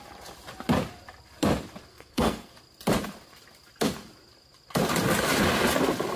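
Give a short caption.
Chopping strikes on wood.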